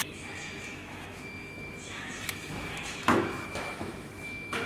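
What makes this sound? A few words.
machine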